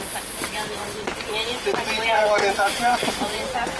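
Footsteps on stone steps, a short knock about every two-thirds of a second, with faint voices of other people talking from about two seconds in.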